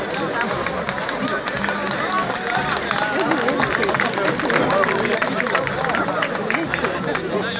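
A crowd of spectators talking and calling out over one another, with a flurry of sharp clicks through the middle.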